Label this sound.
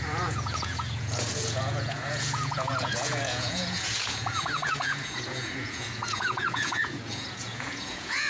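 poultry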